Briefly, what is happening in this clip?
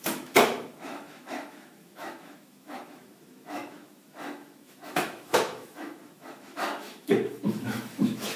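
A man panting hard in a small enclosed space, sharp noisy breaths at uneven intervals, some with a voiced catch.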